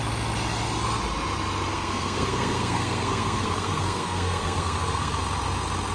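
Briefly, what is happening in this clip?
Diesel tractor engine running loud and steady.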